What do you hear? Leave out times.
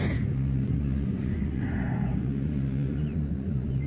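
A steady low hum throughout.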